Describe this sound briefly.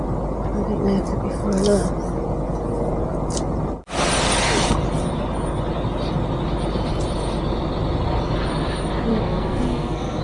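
Diesel lorry engine and road noise heard from inside the cab while driving: a steady low drone.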